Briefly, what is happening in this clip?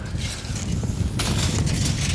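Tape measure being run out and handled: scraping spells and a few sharp clicks, over a steady low rumble.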